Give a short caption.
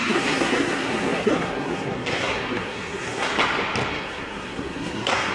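Ice hockey play: skate blades scraping on the ice under a steady rink hiss.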